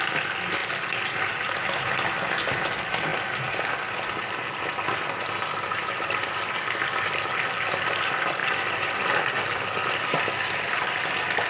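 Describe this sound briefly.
Pork belly pieces sizzling steadily in a wok of reducing fish-sauce and sugar marinade, with small scattered crackles. The skin side is being fried to a deep amber before braising.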